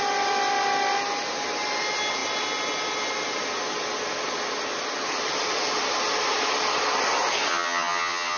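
Craftsman router with a keyhole bit running as it cuts a keyhole slot in hardwood; its tone shifts about a second in and it grows louder later on. Near the end the motor is switched off and winds down with a falling whine.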